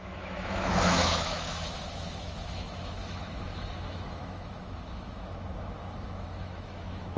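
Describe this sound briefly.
Car running, fading in, with a steady low hum.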